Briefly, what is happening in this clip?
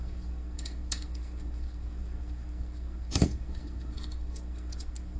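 Light clicks and ticks of a screwdriver working small T8 Torx screws and of a plastic knife sheath being taken apart by hand.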